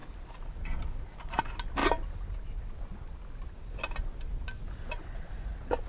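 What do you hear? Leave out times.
Metal camping cookware being handled and set down on rock: scattered clinks and knocks of pots, lids and a small handled cup.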